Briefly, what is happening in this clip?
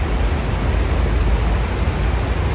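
Steady rushing of a shallow stream flowing over rocks.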